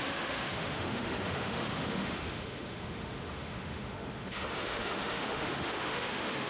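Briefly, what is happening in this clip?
Sea surf washing on the shore, swelling and fading, with wind on the microphone.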